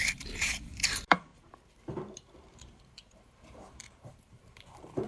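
A metal melon baller scraping and crunching into a raw beetroot. Then comes one sharp click, followed by a hand-held metal lever press squeezing cherries, with faint scattered clicks and soft wet squishes.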